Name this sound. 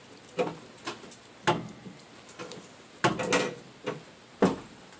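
hand tools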